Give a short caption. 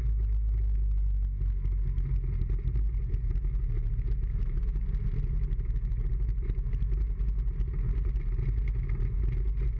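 Steady low rumble of a vehicle driving along a street, heard from a camera mounted low on its front body, with a faint engine note shifting in pitch above it.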